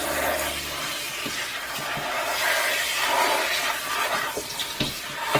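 Water spraying from a hand-held sink sprayer onto collard greens in a metal bowl, running steadily, with a few light knocks.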